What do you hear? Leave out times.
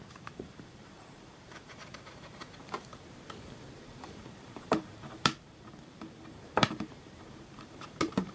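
Kobo Glo e-reader's plastic back cover being pried off with a thin wooden stick: irregular sharp clicks as its snap clips pop loose one after another, with light scraping of the stick along the seam between them.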